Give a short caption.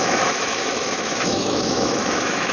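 Oxy-acetylene welding torch flame hissing steadily, dipping briefly now and then, as it melts a small ball onto the tips of 1/8-inch gas welding rod.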